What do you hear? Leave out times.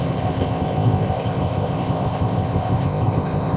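Heavy diesel engine of a crane running steadily while it holds and lifts a suspended conveyor section.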